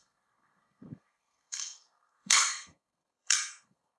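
A kitchen knife cutting through a head of fresh cabbage: a few sharp, crisp cracks as the leaves split, the loudest about two and a half and three and a half seconds in, with a low knock about a second in.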